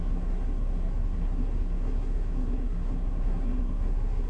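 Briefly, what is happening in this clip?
Engine of a Solaris Urbino 15 city bus running at an even, unchanging speed: a steady low hum with no revving or gear changes.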